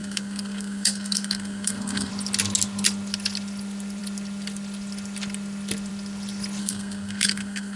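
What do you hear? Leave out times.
Scattered clicks and light clatter of cable connectors and a computer motherboard being handled as the board is unplugged and lifted out of its metal chassis, over a steady low hum.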